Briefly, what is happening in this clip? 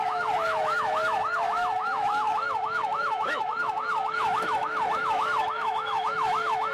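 Several emergency-vehicle sirens sounding at once and continuously.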